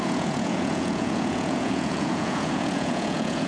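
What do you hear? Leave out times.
Several small four-stroke racing kart engines running together at speed, a steady loud drone with pitches that slide up and down as the karts accelerate and lift.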